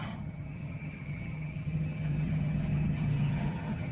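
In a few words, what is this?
vehicle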